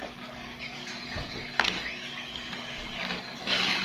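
Small toy car pushed by hand across a wooden floor, its wheels rolling with a rushing noise. There is a sharp click about two seconds in and a louder burst of rolling noise near the end.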